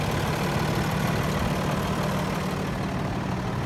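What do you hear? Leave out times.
Freightliner M2 106 truck's diesel engine idling steadily.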